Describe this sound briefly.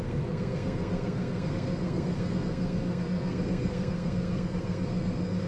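John Deere combine harvester running steadily while cutting soybeans, heard from inside the cab as a constant low drone.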